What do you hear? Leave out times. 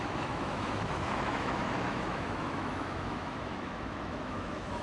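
Steady city road traffic, cars and vans driving past, growing gradually louder as a tram draws near on the street-running track.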